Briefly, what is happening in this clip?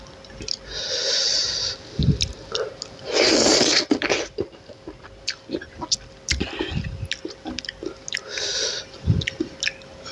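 Close-miked eating of spicy instant noodles: wet chewing and mouth noises throughout.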